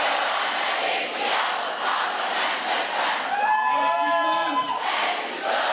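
A large crowd shouting and cheering together. A few voices hold a long shout for over a second, starting about three seconds in.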